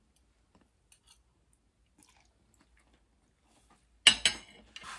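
Stainless-steel fork and spoon set down on a ceramic pasta plate about four seconds in: a quick cluster of sharp metal-on-china clinks and a short scrape, after near-quiet with only faint small ticks.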